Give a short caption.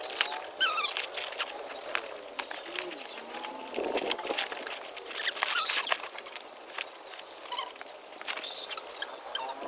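Dry sticks and twigs being stuffed into woven plastic sacks: constant rustling and scraping with frequent sharp snaps and cracks, and short high-pitched chirps scattered throughout.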